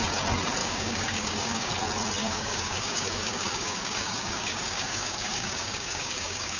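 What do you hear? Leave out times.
Small backyard fish-pond waterfall.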